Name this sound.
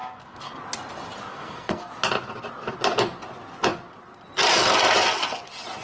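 power tool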